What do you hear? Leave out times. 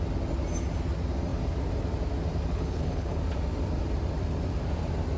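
Yamaha Fazer 600's inline-four engine running steadily.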